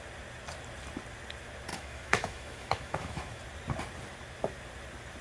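Irregular light clicks and taps, about fifteen, the loudest a little over two seconds in, over a steady low hum.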